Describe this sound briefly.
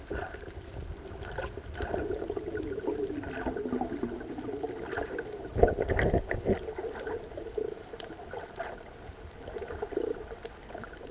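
Water heard from under the surface: a steady muffled rush with gurgling. A couple of dull knocks come through.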